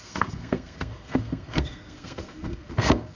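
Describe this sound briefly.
Plastic engine splash shield being pushed and shifted into place in the wheel well: irregular knocks and scraping of plastic against the body.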